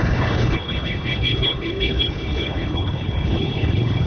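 Busy road traffic with a vehicle horn sounding in long, steady honks from about a second in, over the low rumble of engines.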